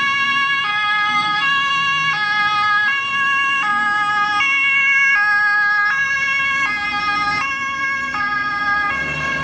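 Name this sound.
siren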